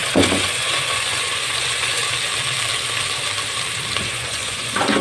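Water sizzling and crackling in hot ghee with fried onion and ginger-garlic paste, a steady spitting hiss as the water boils off in the pot. A single sharp knock comes about half a second in.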